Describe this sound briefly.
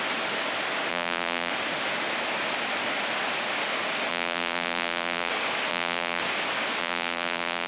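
Heavy rain pouring down in a steady, even hiss, with water streaming off the edge of a roof.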